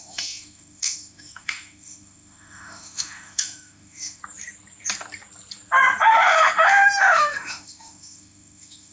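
A rooster crowing once, about six seconds in: a single drawn-out call in two parts that falls away at the end.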